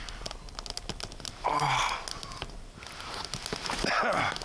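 A man's short murmured 'mm' about two seconds in and a louder breathy sigh near four seconds, over scattered small clicks and crackles.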